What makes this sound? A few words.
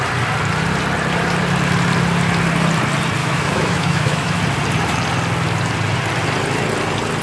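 deep frying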